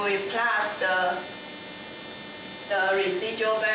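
A person speaking in short phrases, with pauses, over a steady electrical hum.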